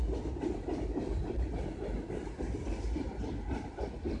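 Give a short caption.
Freight train of tank cars rolling steadily past: a continuous rumble of steel wheels on the rails.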